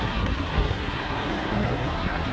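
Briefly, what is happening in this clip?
Wind buffeting the microphone over a steady, loud rushing rumble from a vehicle on the move.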